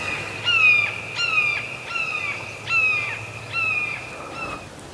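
A wild bird calling a series of about six loud, clear notes, each falling in pitch, repeated at a steady pace under a second apart.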